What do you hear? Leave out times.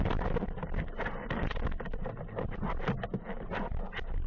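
Underwater noise picked up by a camera on a speargun as a spearfisher swims: a loud, steady rumbling rush of water with many sharp clicks and knocks scattered through it.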